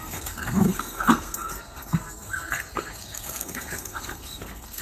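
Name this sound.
dog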